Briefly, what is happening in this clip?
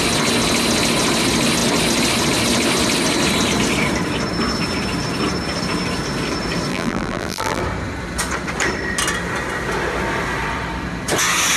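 Toilet paper rewinding machine running with a steady mechanical whir and a high whine that comes and goes.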